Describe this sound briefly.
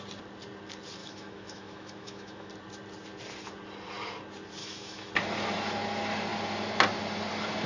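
Soft rustling and light handling noises from plastic food-prep gloves pressing white chocolate pieces into rolled puff pastry.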